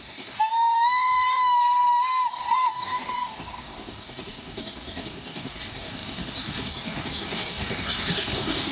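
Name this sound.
steam locomotive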